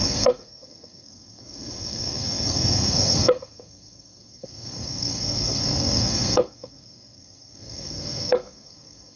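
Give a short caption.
Heavy knife chopping a snake into pieces on a wooden board.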